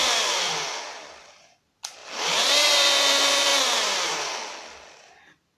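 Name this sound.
oscillating multi-tool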